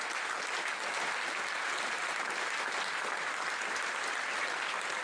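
Audience applauding: dense clapping that fades away in the last half second.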